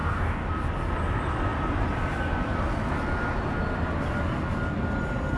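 Steady low rumble of motor vehicles in a city, with faint thin whining tones above it.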